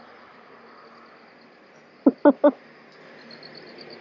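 Three quick, loud, short voiced sounds close to the microphone about halfway through, each a fraction of a second long, from a person's voice. Faint steady insect chirring underneath.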